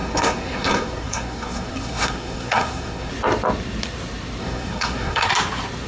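Scattered light clicks and taps of small gear being handled and set down, about ten at irregular intervals, some in quick pairs.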